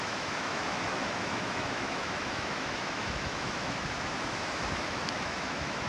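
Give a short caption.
Adriatic Sea surf breaking on the beach and along a low breakwater, a steady rushing wash, with wind rumbling on the microphone.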